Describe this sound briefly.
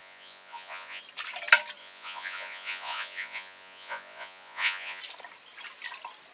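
Water splashing, trickling and dripping in a metal pot as hands wash food in it, in several stretches that change abruptly.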